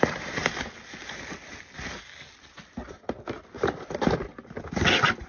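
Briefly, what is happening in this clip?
A cardboard shipping box being torn open by hand, with tape and flaps ripping and rustling in irregular bursts.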